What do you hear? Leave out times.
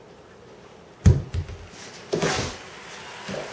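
Knocks and thumps from a Great Dane getting up and moving about on a tile floor.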